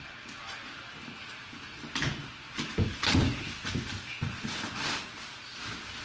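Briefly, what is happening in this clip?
Plastic shrink wrap crinkling and tearing as it is pulled off a cardboard box, with the box being handled.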